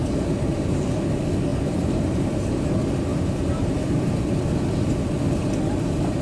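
Steady low rumble inside an airliner's cabin on approach to landing: engine and airflow noise heard through the fuselage.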